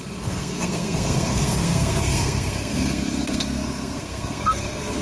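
A motorcycle engine passing close by on the road, its rumble swelling and then easing off. A single sharp click about three and a half seconds in.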